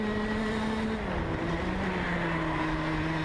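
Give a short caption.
Rotax DD2 kart's 125cc two-stroke engine running at racing speed, its pitch climbing and falling back repeatedly, with a few sudden drops.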